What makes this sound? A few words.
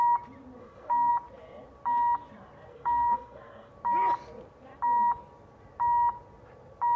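level crossing beeper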